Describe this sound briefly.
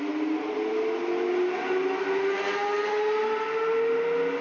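Pagon PP-081 thickness planer being switched on.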